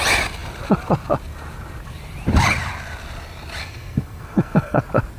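Arrma Typhon RC buggy's brushless motor blipped in short quick chirps, three about a second in and five more near the end. A brief rush of noise comes at the start and another about two and a half seconds in. The driver calls it a funky noise.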